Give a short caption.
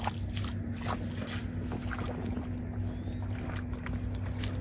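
A vehicle engine idling with a steady low hum. Scattered short clicks and rustles sound over it.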